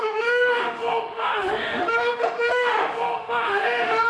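Men's voices shouting a short phrase over and over in a loud back-and-forth, about one shout every second.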